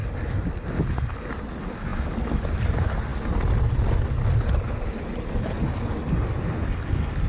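Wind buffeting a camera microphone on a mountain bike ridden fast down dirt singletrack, with a low rumble from the trail and a sharp knock about half a second in.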